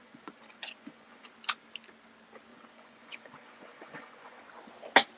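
A person chewing food close to the microphone: scattered soft crunches and mouth clicks, the loudest a little before the end, over a faint steady hum.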